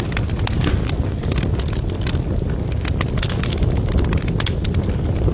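Wood fire in a fire pit crackling, with irregular sharp pops over a steady low rumble. Two louder pops come about a second in, and a quick double pop comes past the middle.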